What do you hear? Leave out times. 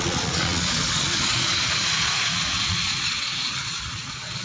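Steady rain falling, an even hiss, with a low rumble underneath.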